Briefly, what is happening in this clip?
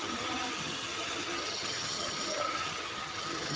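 Steady mechanical hum and hiss, even in level, with a few faint steady tones running through it.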